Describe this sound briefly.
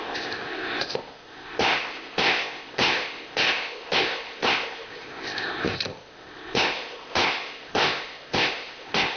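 Hammer blows on a steel driver tube, tapping a new wear sleeve onto the input pinion shaft of a Cone Drive worm gear reducer.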